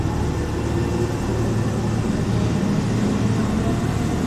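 Tobu 8000 series electric commuter train starting to pull away from the platform: a steady low hum from its rheostat-controlled DC traction motors and running gear, growing gradually louder as it gathers speed.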